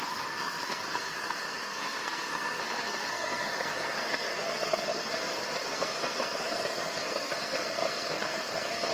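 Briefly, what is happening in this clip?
Used-oil stove burner running with a steady roar of flame and air fed in through its side pipe.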